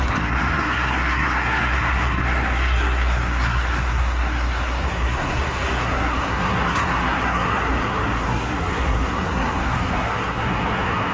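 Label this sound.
songbird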